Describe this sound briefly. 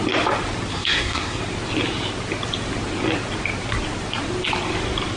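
A person chewing a mouthful of shrimp: faint wet mouth clicks and squishes at irregular intervals.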